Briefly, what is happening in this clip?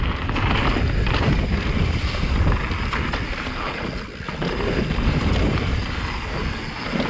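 Santa Cruz Megatower mountain bike descending a rough enduro trail at speed: wind rushing over the action-camera microphone, tyres rolling over rock and dirt, and the bike rattling and knocking over bumps throughout.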